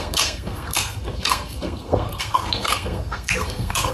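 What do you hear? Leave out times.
Close-miked chewing and lip-smacking of a mouthful of rice and vegetables. It comes as many short, quiet, wet clicks and crunches at an uneven pace, with a few louder smacks.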